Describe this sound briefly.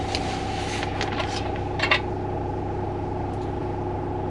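Steady hum of a running car heard inside its cabin, with a few light clicks and taps as a metal aircraft muffler heat shroud is handled and turned over.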